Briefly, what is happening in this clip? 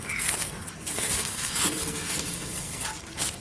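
Thin plastic bag crinkling and rustling as powdered bait is shaken out of it into a steel bowl.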